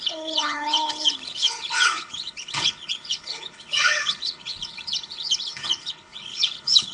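A crowd of newly hatched chicken chicks peeping without a break, many short, shrill chirps overlapping.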